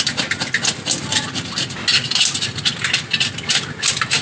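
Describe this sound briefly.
A knife scraping and scratching over a large gourami, a long run of short irregular scrapes and clicks as the fish is scaled and cleaned.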